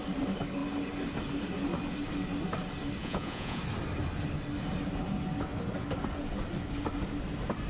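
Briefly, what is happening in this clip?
Steam-hauled railway carriage running along the line behind an Austerity 0-6-0 saddle tank: steady rumble with the clickety-clack of wheels over rail joints.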